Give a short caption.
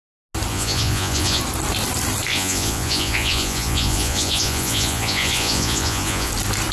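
Flour-coated paneer cubes deep-frying in hot oil in a cast-iron kadai: a steady sizzle dotted with frequent sharp crackles and pops.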